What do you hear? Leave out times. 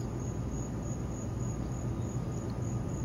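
Insects chirping: a steady, high-pitched, evenly pulsed trill.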